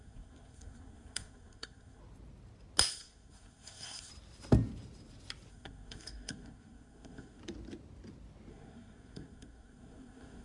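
Retaining-ring tool clicking and scraping against an old piston as the piston-pin retaining ring is worked out of its groove. There is a sharp metallic click with a brief ring about two and a half seconds in, then a scrape and a dull knock, and light clicks after.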